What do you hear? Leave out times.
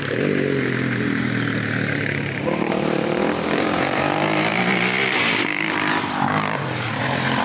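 Kawasaki KFX400 quad's single-cylinder four-stroke engine revving hard, its pitch climbing and dropping again and again as it accelerates and backs off.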